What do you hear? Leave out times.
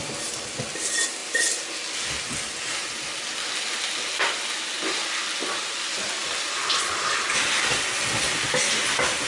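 Sliced champignon mushrooms sizzling in a hot frying pan, with scattered clicks as the pieces settle.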